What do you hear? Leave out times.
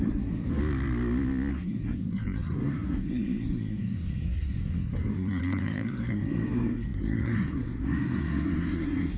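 Motocross dirt bike engine heard from on board, revving up and dropping back again and again as the rider accelerates, shifts and rolls off for the corners.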